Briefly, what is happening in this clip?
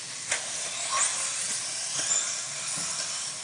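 Several radio-controlled off-road cars racing on a clay track: a steady high hiss of motors and tyres, with motor whines that rise and fall as the cars accelerate and brake, and sharp clacks now and then.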